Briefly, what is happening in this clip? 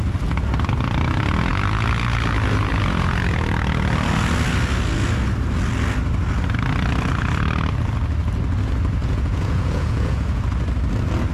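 ATV (quad bike) engine running close by, a steady low drone. Higher, louder spells of noise come and go over it.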